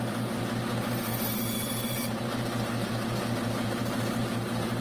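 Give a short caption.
Bandsaw running with a steady motor hum.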